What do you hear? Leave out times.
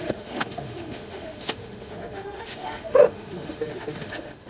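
A cloth wiping down a Royal Enfield Bullet 350 motorcycle: quiet rubbing with scattered light clicks and taps.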